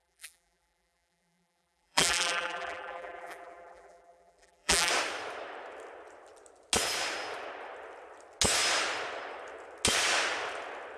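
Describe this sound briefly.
.22 rimfire shots hitting a hanging steel gong target, each hit a sharp clang with a long ring.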